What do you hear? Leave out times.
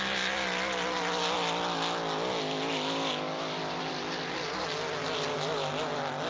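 Supercharged V8 racing hydroplane running flat out on the water.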